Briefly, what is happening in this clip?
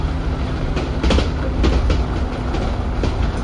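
Cabin of an Alexander Dennis Enviro400 double-decker bus on its E40D chassis under way: a steady engine and road rumble with a low hum that holds for long stretches and fades in and out, and frequent clicks and rattles from the bodywork and fittings.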